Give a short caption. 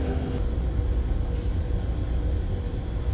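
Steady low drone of the ferry's onboard machinery and ventilation.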